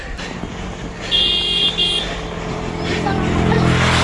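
A motor vehicle approaches and passes close by, its engine growing louder toward the end, with a rush of noise as it goes past.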